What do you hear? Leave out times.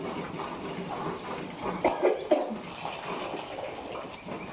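Animal sounds in a cattle pen over a steady, busy background noise.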